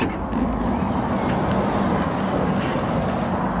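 Steady motor-vehicle rumble with a low, even hum.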